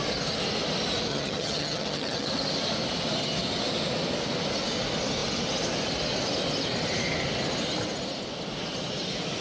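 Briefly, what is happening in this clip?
Steady din of a large show hall holding thousands of caged songbirds, canaries and finch hybrids, chirping and singing all at once, over a low, even rumble of the hall.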